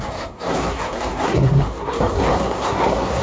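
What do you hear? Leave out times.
Inflated latex balloons rubbing and squeaking against each other and the balloon ring as they are handled and pressed into a cluster.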